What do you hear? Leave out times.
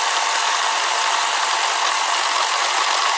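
Cordless battery-powered Worx electric chainsaw running steadily at full speed as it cuts through a dead pear tree branch overhead.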